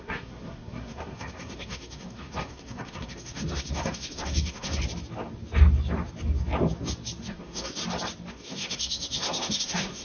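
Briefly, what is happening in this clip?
Cotton swab rubbing charcoal into paper in quick, short strokes, a faint dry scratching, with stretches of denser continuous scrubbing.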